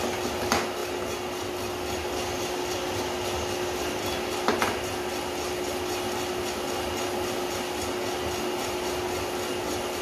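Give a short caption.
Small drum coffee roaster running mid-roast, before first crack.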